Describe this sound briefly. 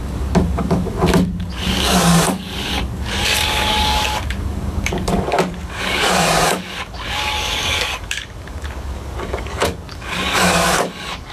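Milwaukee M12 cordless rivet gun setting 4.8 mm pop rivets through an aluminium skin one after another: its motor whirs in repeated short runs.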